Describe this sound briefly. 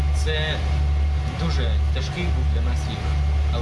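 A young man speaking in Ukrainian over a loud, steady low drone from a ship's engine, heard inside the passenger cabin. A faint steady tone sits above the drone.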